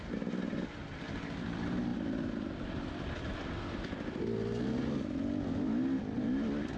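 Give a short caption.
Dirt bike engine heard on board at race pace. Its pitch climbs and drops again and again as the throttle is opened and shut through the turns of a tight trail.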